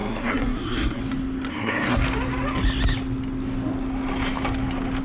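Axial SCX10 scale RC crawler's small electric motor and geartrain whining as it crawls up a rock section. There are a couple of knocks about halfway through.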